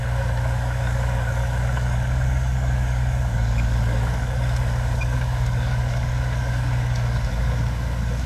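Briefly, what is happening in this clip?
Small crawler bulldozer's diesel engine running steadily, a deep, even engine note with little change.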